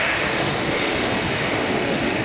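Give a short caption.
Steady drone and hiss of running workshop machinery, even in level throughout.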